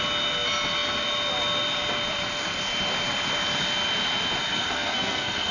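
Willamette geared steam locomotive working slowly, a steady rushing hiss of steam with a faint high whine over it.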